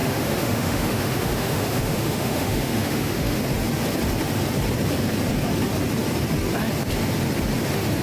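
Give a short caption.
Rushing water of a rocky mountain stream cascading over boulders: a loud, steady roar that does not change.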